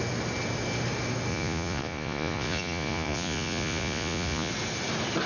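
Steady factory-floor machinery noise: a constant hum and hiss with a thin high whine, shifting in character about two thirds of the way through, with a few faint knocks near the end.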